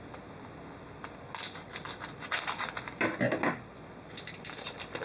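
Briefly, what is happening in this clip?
Hockey card pack wrapper being torn open and crinkled, and the cards inside being handled, in irregular clusters of short crackling rustles.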